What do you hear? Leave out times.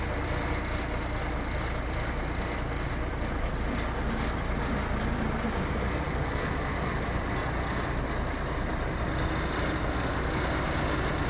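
A 1964 Kenworth self-loading log truck's diesel engine running steadily as the truck backs up to its trailer.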